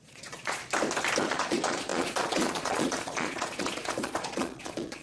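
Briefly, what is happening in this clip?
A small audience clapping.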